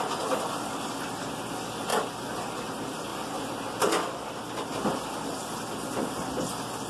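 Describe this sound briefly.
Dishes being washed in a kitchen sink: plates and utensils clink and knock at irregular intervals over the steady hiss of running tap water.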